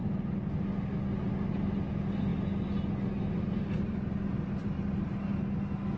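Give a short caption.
Wirtgen cold milling machine working on the road surface: a steady diesel engine drone.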